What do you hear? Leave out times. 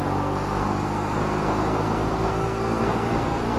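Motorcycle engine heard from the rider's seat while riding in traffic.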